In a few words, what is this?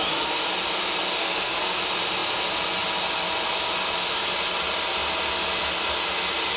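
band saw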